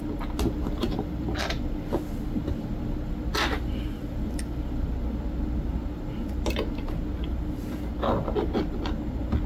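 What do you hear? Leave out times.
Plastic Lego bricks being handled and pressed together.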